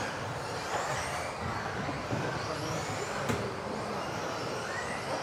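Several electric off-road RC cars racing together, their motors whining up and down in pitch as they accelerate and brake, overlapping. A single sharp knock sounds about three seconds in.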